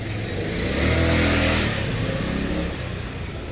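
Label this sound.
motor scooter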